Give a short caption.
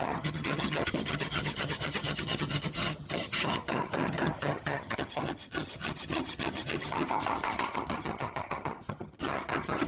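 A hand tool worked fast back and forth across wood, stroke after stroke, like sawing or rasping.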